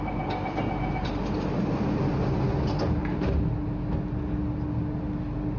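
Sliding passenger doors of an SMRT C830C Alstom Metropolitan train closing, with a brief steady tone and a few clicks at first and a loud thump as they shut about three and a half seconds in. A steady hum from the train runs underneath.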